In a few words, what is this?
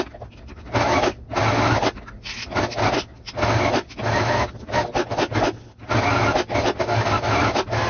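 sewing machine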